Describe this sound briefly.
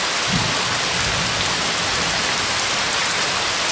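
Steady rain-like hiss.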